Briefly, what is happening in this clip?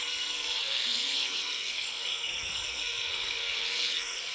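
Electric sheep-shearing handpiece running steadily as its cutter and comb clip through the fleece: a continuous high-pitched buzzing over a steady hum.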